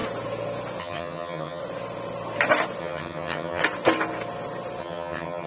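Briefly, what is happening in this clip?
JCB 3DX backhoe loader's diesel engine running steadily while the backhoe digs. A handful of short sharp sounds are scattered through.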